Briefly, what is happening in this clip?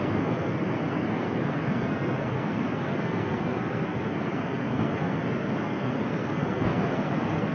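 Flowing river water: a steady, even rush of water.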